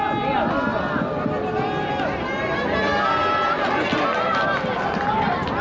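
Many voices shouting and cheering at once, with long overlapping calls held over each other, as a running play unfolds in an American football game.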